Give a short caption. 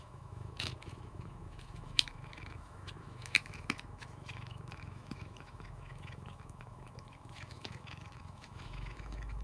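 A gray tabby cat licking paste from a hand-held Churu squeeze-tube treat: a run of quick, wet tongue clicks and mouth smacks.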